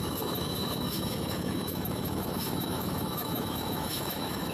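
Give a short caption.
A group of motorcycles riding at road speed: steady engine noise mixed with road and wind noise, loud and unbroken.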